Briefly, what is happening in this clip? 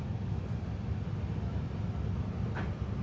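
Steady low rumble of shop background noise.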